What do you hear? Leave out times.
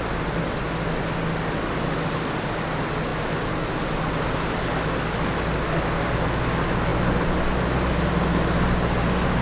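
A Nissan Navara ute running as it wades through a shallow, stony river.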